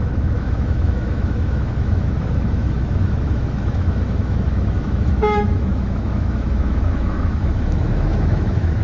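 Low, steady rumble of heavy diesel engines idling and working, with one short horn toot about five seconds in. The sound cuts off abruptly near the end.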